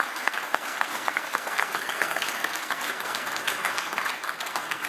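Audience applauding in a large hall: dense, steady clapping from many people.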